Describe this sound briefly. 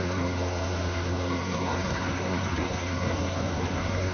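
Maxxi Bimo rice combine harvester's engine running with a steady low hum as the machine crawls on its tracks through deep paddy mud.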